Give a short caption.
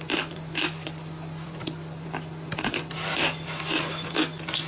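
Close-up chewing of a piece of Peschanka edible clay.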